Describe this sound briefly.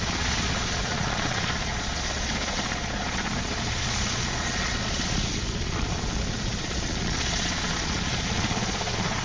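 Military transport helicopter hovering low, its rotor and engines running with a steady, continuous drone.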